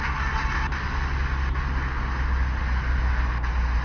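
Mobile phone FM radio hissing with static between stations as it is tuned up the band in 0.1 MHz steps, the sound dropping out briefly at each of three steps. A steady low hum runs under the hiss, which is brighter in the first second.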